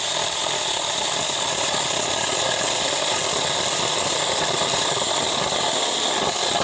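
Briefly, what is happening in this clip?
Saker mini battery-powered electric chainsaw cutting through an old pallet plank.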